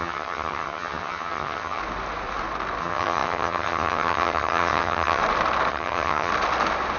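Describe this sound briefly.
Heavy rain pelting the windscreen and roof of a moving car, heard from inside the cabin, as a dense steady hiss with tyres on the flooded road.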